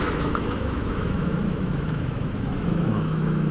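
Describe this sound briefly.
Motorcycle engine running while riding in car traffic, with a steady low rumble.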